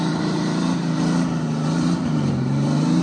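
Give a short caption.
Ram heavy-duty pickup's engine held at high, steady revs in a burnout, its rear tyres spinning and smoking on the pavement.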